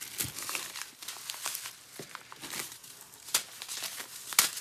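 Plastic packaging and bubble wrap crinkling and rustling as items are handled in a cardboard box, with irregular sharper crackles, the loudest about four and a half seconds in.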